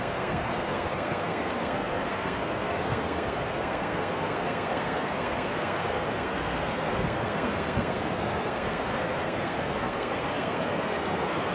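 Steady rush of a fast-flowing river current, with a few faint high chirps in the second half.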